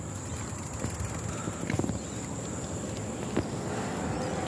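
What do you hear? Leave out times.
Bicycle being ridden over pavement: steady rolling noise with a few scattered clicks and knocks.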